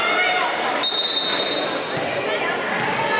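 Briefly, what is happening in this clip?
Many spectators' and players' voices talking and calling across a gym.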